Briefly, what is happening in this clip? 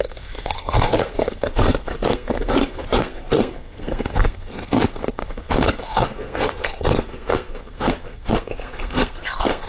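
Hard clear ice being bitten and chewed close to a clip-on microphone.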